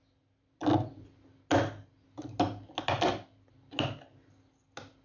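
Handling clicks and knocks from the plastic battery compartment on the back of a wooden crescent-moon lamp as it is opened and worked: about eight sharp clicks and taps, some in quick pairs, over a faint steady hum.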